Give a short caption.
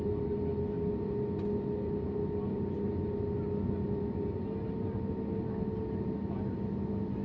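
Airbus A320's jet engines running at taxi power, heard from inside the cabin.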